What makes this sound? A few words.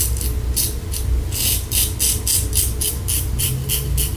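safety razor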